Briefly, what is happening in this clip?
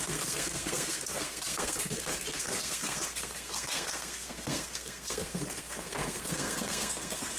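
Six-week-old Labrador Retriever puppies playing on a hard floor: paws scuffling and many scattered clicks and knocks.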